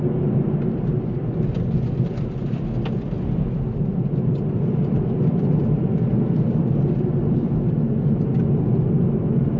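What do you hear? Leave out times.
Kia Ceed SW's 1.5 T-GDI turbocharged petrol engine and tyres while driving: a steady low drone of engine and road noise with no clear revving.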